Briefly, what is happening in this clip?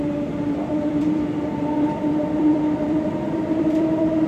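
Light-rail car running at speed, heard from inside the passenger cabin: a steady whine of the drive motors and gearing over the rumble of wheels on the track.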